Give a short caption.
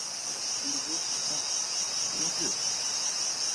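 Rainforest insects chorusing: a steady, high-pitched, fast-pulsing buzz, with a few faint short low calls now and then.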